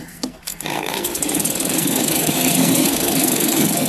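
Corded electric drill with a screwdriver bit driving a screw into a block of wood: a few short clicks, then the motor runs steadily from about a second in as the screw goes in.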